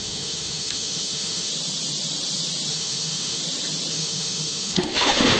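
Crossbow fired at a fish about five seconds in: one sharp snap of the string, followed by splashing in the water. Before that, only a steady faint high hiss.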